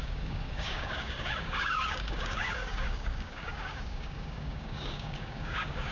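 Wind buffeting the microphone on an open boat: a steady, irregular low rumble, with a few faint higher sounds about two seconds in.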